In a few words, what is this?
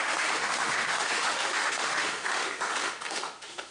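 applause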